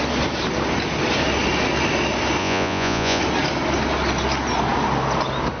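Heavy trucks driving past close by on a road, a Hino box truck among them: a loud, steady engine rumble with road noise and rattling.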